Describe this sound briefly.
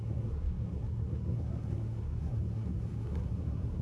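Peterbilt 579 semi truck's PACCAR MX-13 inline-six diesel running, a steady low drone with a faint constant hum above it.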